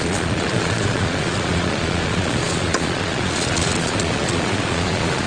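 Steady outdoor background hiss, even and without pitch, with one brief faint click about two and a half seconds in.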